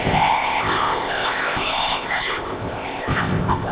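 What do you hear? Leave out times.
Volleyball players calling out to each other in a large, echoing sports hall, with a ball thudding on the wooden court floor.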